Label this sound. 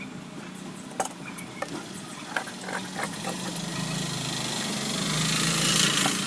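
cloth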